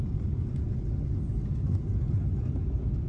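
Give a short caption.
Jet airliner on the ground after landing, heard inside the cabin: a loud, steady rumble of engines and wheels rolling on the runway and taxiway.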